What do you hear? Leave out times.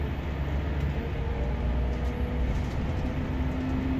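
Interior sound of a Scania K230UB OmniLink bus on the move: its rear-mounted diesel engine gives a steady low drone with road noise.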